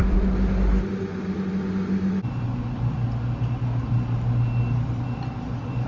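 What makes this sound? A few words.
dish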